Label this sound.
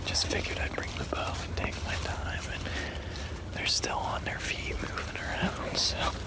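whispering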